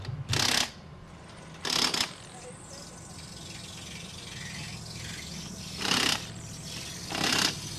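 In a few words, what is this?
impact wrench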